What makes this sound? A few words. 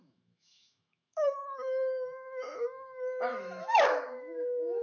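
dog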